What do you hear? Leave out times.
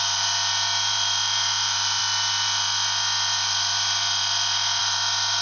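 Oil friction-test rig running under a 1 kg load: an electric motor spins a shaft while a steel test sample is pressed against it in Amsoil European Car Formula 5W-30 oil. The sound is a steady motor hum under a loud, even hiss of metal rubbing on oiled metal, unchanging throughout.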